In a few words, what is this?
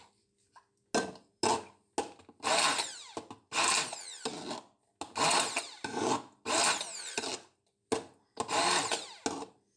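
immersion blender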